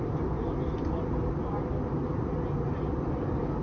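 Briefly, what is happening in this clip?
Steady cabin noise of an Airbus A320neo airliner in flight, heard from a window seat near the engine: an even drone of engine and airflow with a steady hum.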